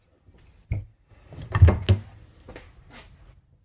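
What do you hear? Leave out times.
Small parts of a snowmobile power valve being handled on a shop towel, with a few light knocks.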